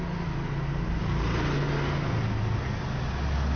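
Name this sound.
vehicle engine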